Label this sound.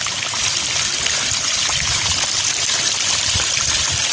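hose water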